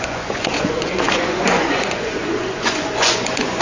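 A few light clicks and knocks over quiet room noise, one sharp click about a second in and a quick cluster near the end.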